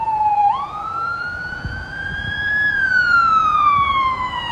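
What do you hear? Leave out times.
Ambulance siren on wail.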